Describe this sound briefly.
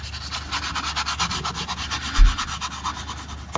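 Foam ink blending tool rubbed and dabbed over the edges of paper, a soft, continuous scratchy rubbing, as the paper's edges are being inked. Several sharp light knocks come through it at irregular moments.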